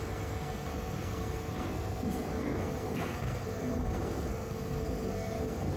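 Salvagnini P4 CNC panel bender running on a test cycle: a steady mechanical hum with a held tone, and a few short clanks of the bending tooling near the middle.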